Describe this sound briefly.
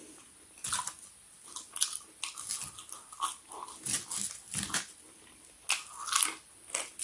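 Close-miked chewing of soft steak-cut chips.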